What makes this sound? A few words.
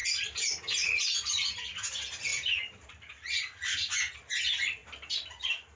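bird flock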